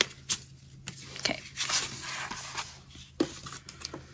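Hands handling paper and cardboard album packaging, with a CD slid in its paper sleeve: soft rustling, a longer sliding rustle about two seconds in, and a few sharp clicks and taps.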